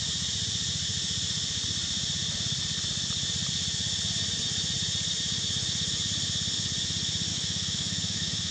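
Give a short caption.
Steady, high-pitched insect chorus droning without a break, over a low, even rumble.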